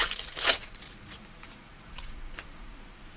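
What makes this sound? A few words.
card pack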